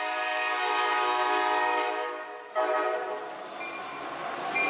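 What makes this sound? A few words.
train horn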